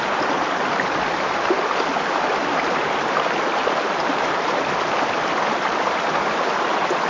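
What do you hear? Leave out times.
Shallow river water running over stones in a riffle close by: a steady, even rush of flowing water.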